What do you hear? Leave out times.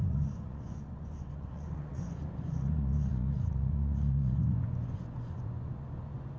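Low rumble that swells and fades several times, with a single sharp click late on.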